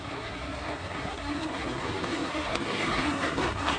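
Minnie Mouse electric ride-on toy car driving along a concrete sidewalk: a steady motor whine with its plastic wheels rumbling over the pavement. The whine stops near the end.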